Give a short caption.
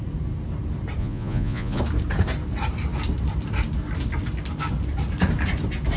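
Small dogs playing.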